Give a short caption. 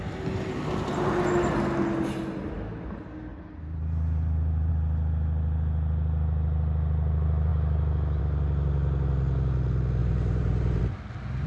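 Loaded semi trucks passing on a highway one after another. Two pass-bys swell and fade.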